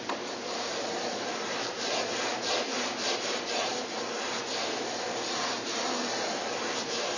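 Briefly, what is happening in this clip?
Wood being worked by hand along a grand piano's inner rim, a run of rasping, rubbing strokes as the soundboard bevel is shaped.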